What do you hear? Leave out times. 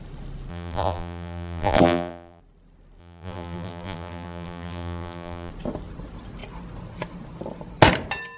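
Glue-filled balloons cut open with scissors over a stainless steel bowl.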